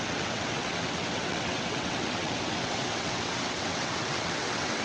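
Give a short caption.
Swat River running high in white-water rapids over a stony bed: a steady rush of water.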